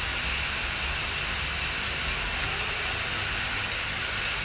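Steady background hiss with a faint low hum, and a couple of soft ticks near the end.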